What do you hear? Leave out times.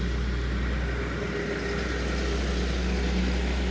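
Low, steady rumble of a vehicle engine with road noise.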